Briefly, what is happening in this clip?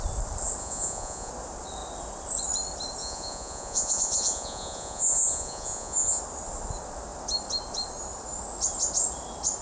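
Natural outdoor ambience: many short, high, irregular chirps from small birds and insects in trees and scrub, a few of them louder, over a steady low rumble.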